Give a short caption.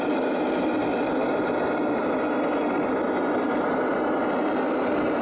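Radio-controlled scale Land Rover Defender crawler driving, its engine sound a steady drone.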